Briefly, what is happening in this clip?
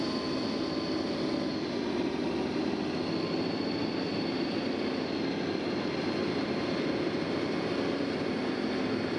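Diesel engines of Caterpillar 637 wheel tractor scrapers running steadily, a continuous heavy engine note with a high whine over it.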